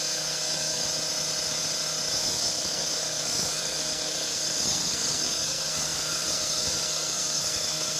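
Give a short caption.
Firefighters' rotary power saw cutting through the steel body of a garbage truck.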